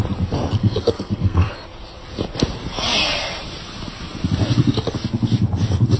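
Dog making a deep, rattling, growl-like rumble in rapid pulses, a strange monster-like noise. It breaks off about one and a half seconds in, with a short hiss, then starts again for the last couple of seconds.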